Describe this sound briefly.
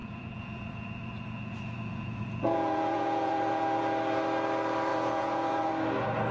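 CSX diesel locomotive leading a coal train, its engine rumbling as it approaches, sounding two long blasts on its multi-note air horn.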